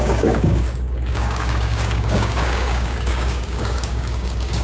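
Plastic wrapping and cardboard packaging rustling and crinkling as they are handled, with a few light knocks near the start.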